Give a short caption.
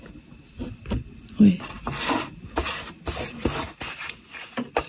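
Cotton cloth rustling as it is handled and positioned on a sewing machine's needle plate, with several sharp clicks.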